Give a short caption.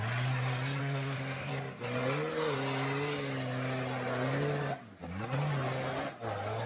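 Off-road 4x4's diesel engine revving hard under heavy load on a steep climb, its pitch rising and falling with the throttle. Thick black smoke shows it is being worked at full load.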